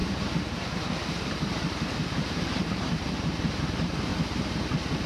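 Side paddle wheel of the steamer Waimarie churning the river water close by: a loud, steady rushing with a low rumble, with wind on the microphone.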